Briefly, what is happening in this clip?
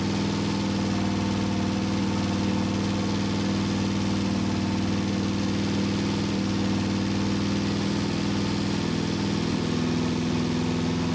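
1974 Toyota Corolla's carbureted four-cylinder engine idling steadily, running again after sitting unused for about 25 years.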